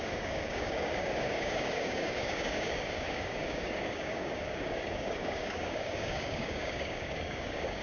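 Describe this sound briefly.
Sea water washing over shoreline rocks.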